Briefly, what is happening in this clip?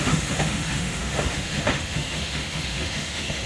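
Steam tank locomotive working past, its exhaust chuffing in a steady rhythm with a hiss of steam.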